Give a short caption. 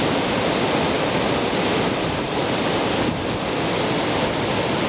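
Water pouring over a low concrete weir and churning into whitewater below: a steady rush.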